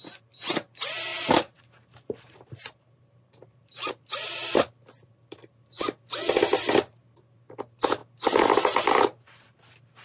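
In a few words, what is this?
cordless drill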